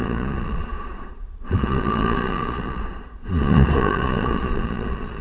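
Ominous sound-design effect: deep swells, each starting suddenly and fading slowly, two of them beginning about one and a half and three seconds in, over a steady high drone.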